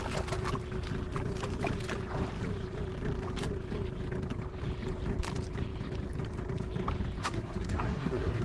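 Boat engine idling steadily under wind and water noise, with a few sharp knocks about three and a half, five and a half and seven and a half seconds in.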